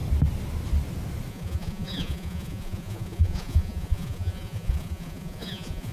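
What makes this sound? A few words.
bird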